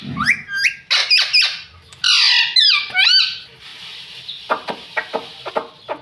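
Indian ringneck parakeets whistling, chirping and squawking in quick gliding calls, loudest about two to three seconds in, then a quick run of short clicking chatter near the end.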